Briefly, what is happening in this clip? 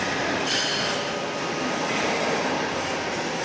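Motorised steel-coil transport trolley driving across a concrete factory floor: a steady mechanical running and rolling noise.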